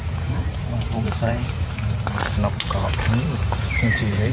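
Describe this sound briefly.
Macaque troop calling: short, high squeaks that fall in pitch, repeated irregularly, with a few sharp clicks. Under them runs a steady high-pitched hum and a low rumble.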